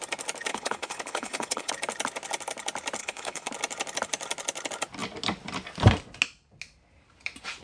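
Husky 12-ton hydraulic bottle jack being pumped by its handle, a fast, even clicking rattle, as it presses a board down on an ATV tire's sidewall to break the bead; the jack is low on fluid. The clicking stops about four and a half seconds in, and a single heavy thump follows about a second later.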